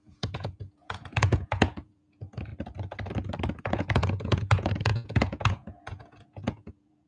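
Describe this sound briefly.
Typing on a computer keyboard.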